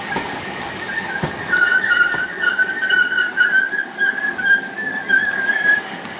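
London Overground electric train pulling out of the platform, its wheels giving a high, wavering squeal over the running noise; the sound cuts off suddenly near the end.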